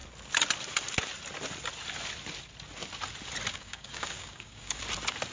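Dry twigs and brush crackling and snapping as they are trodden on and pulled aside while the brush is cleared. Two spells of quick crackles come about half a second in and again about four and a half seconds in, with one dull thump in between.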